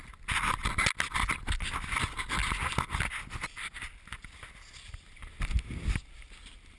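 A sled sliding fast down a snow run: a steady scraping hiss of snow against the sled and the camera, with sharp knocks and bumps along the way. It eases off about five and a half seconds in as the ride slows.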